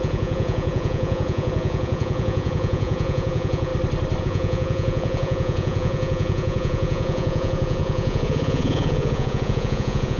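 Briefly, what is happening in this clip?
Keller Crono 110 scooter's 110 cc engine idling steadily while stopped.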